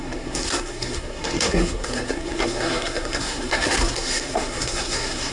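A cardboard jersey box being handled and its lid opened: a few knocks and scrapes of cardboard, the loudest about three and a half seconds in.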